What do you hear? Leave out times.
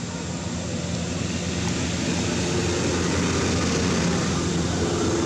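A motor vehicle passing.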